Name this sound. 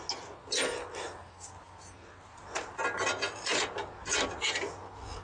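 hand tools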